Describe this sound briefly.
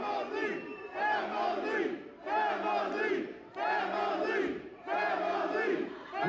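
Concert crowd chanting in unison.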